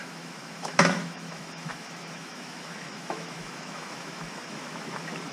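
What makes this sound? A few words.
wind noise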